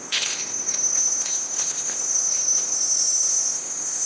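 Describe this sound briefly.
Steady, shrill chorus of insects. Over it come a few short rustles and light knocks.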